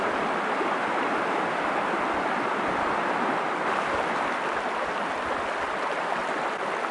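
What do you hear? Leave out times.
River water rushing over rocks and shallow riffles.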